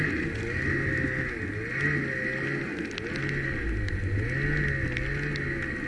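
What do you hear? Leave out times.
Snowmobile engine running under way, its pitch rising and falling as the throttle is worked through deep snow, with a steady high whine over it.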